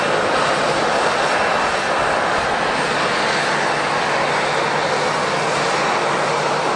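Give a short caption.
Jet airliner engines running: a steady rush of engine noise with a low hum and a faint thin high whine.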